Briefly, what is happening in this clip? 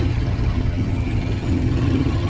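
Alexander Dennis Enviro200 MMC single-deck bus with a Voith automatic gearbox, heard from inside the passenger saloon: the engine runs steadily with a deep hum, under passengers' talk.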